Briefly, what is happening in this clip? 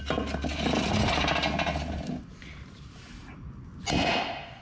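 Hammer blows on a hand impact (slap) screwdriver, set in the T30 Torx screw that retains the brake rotor to the hub, to break the screw loose.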